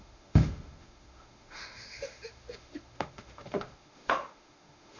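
A single heavy thump about half a second in, then scattered light knocks and clicks of household objects being handled in a small room.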